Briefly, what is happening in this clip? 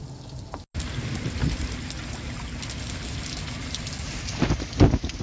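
Heavy thunderstorm rain falling steadily.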